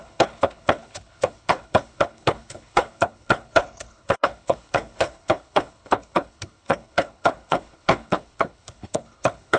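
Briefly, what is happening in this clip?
Metal cleaver striking a wooden chopping block as garlic is chopped.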